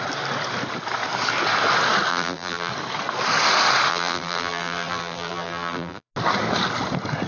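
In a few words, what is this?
wind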